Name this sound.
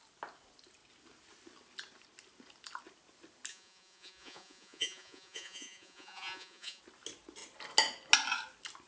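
cutlery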